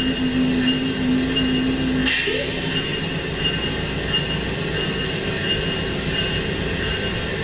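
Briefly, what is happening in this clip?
Amtrak GE Genesis diesel locomotive running at the platform with a steady low engine hum.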